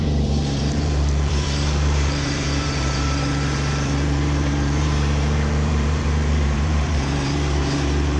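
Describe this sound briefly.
Kubota B2601 compact tractor's three-cylinder diesel engine running steadily.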